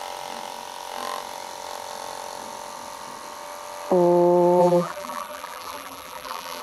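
Liveryman electric horse clippers running with a steady hum as their blades run through a pony's winter coat. About three and a half seconds in, a louder and lower steady buzz comes in for about a second.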